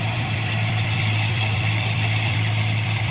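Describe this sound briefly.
New Holland 1545 combine harvester's engine running steadily as the machine harvests rice, a loud, even hum.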